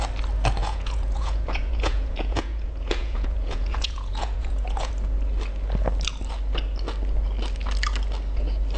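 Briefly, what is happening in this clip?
Close-miked chewing and crunching of bánh cam, Vietnamese deep-fried glutinous rice balls with a sesame and sugar crust: a continuous, irregular run of crisp crunches with chewing in between, over a steady low hum.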